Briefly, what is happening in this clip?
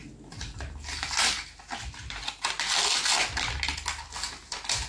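A paper envelope torn open and a letter pulled out and unfolded: irregular tearing and rustling of paper.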